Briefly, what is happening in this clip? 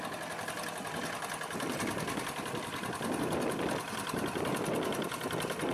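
Two-wheel hand tractor's single-cylinder diesel engine running with a fast, even chugging while it works under load through the mud.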